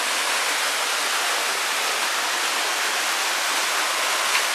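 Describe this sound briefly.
Steady rushing of river and waterfall water.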